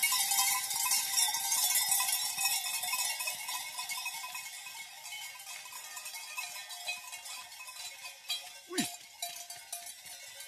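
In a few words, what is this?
cowbell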